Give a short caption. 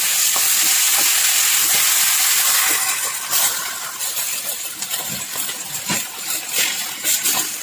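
An aluminium lid clanks onto a pot.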